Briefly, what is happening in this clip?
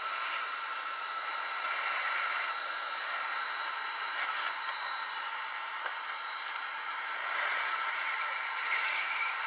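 Hot air gun blowing a steady hiss of air while heating a chip on a laptop motherboard.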